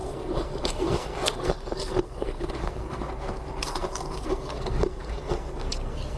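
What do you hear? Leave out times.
Shaved ice crunching as it is bitten and chewed, a run of irregular sharp crunches, some spoon scraping, over a steady low hum.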